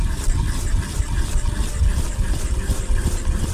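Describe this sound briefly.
Wind buffeting the microphone.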